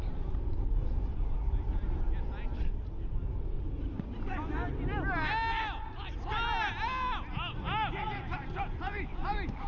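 Footballers' voices shouting short calls across the pitch during play, the shouts coming thick from about halfway through, over a steady low rumble.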